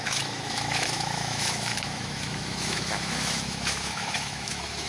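A small engine running steadily, with light clicks and rustling from handling a fishing net and a mesh fish basket.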